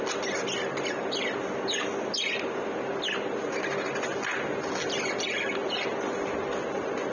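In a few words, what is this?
budgerigar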